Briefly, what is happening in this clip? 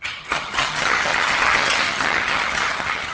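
Audience applauding.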